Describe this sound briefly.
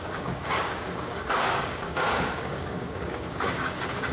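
Hand scuffing of a steel pickup hood's underside with an abrasive.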